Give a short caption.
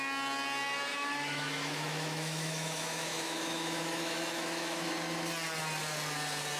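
Benchtop thickness planer running steadily.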